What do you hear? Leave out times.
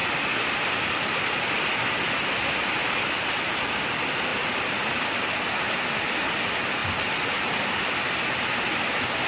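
Heavy rain falling steadily, an even, unbroken wash of sound with no let-up.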